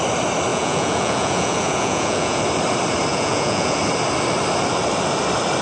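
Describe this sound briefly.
Handheld gas torch burning with a steady rushing noise, its flame held against the base of a magnesium anode rod to heat it toward ignition.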